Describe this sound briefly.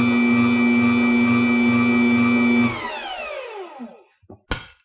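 Bear dough maker's motor kneading bread dough in its intermittent cycle.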